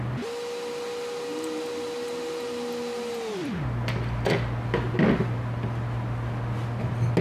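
Several sharp metal clicks and clinks as a GNSS antenna's magnetic base plate is lifted off its unscrewed mount and the plate and a small screwdriver are set down on a table. Before that comes a steady hum of about three seconds that drops in pitch as it stops.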